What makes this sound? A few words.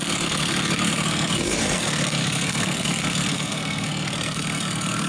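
chainsaw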